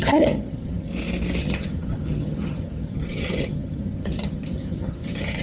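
Pinking shears cutting through fabric in a series of faint snips, roughly one a second, trimming a sewn curved seam allowance.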